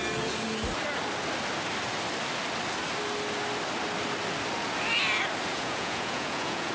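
A FlowRider surf simulator's pumped sheet of water rushing steadily over the riding surface. About four and a half seconds in, a person's short high-pitched squeal rises over it.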